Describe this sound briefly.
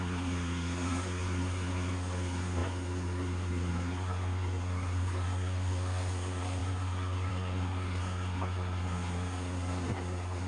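Amphibex amphibious ice-breaking excavator's engine running steadily with a low hum while its hydraulic arm works the bucket through the river ice.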